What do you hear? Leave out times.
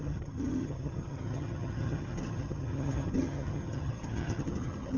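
Dirt bike engine being ridden hard on a trail, the revs climbing and dropping again and again as the throttle is opened and shut and the gears change.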